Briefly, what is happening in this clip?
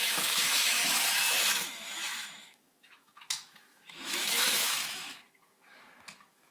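Twin-coil solenoid point motors on a model railway throwing the points back and forth.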